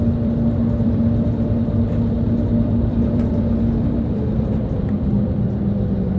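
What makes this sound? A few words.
bus engine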